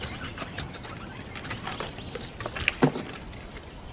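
Lion's claws scratching and scraping on tree bark as it climbs the trunk: faint, scattered scratches and knocks, the loudest about three seconds in.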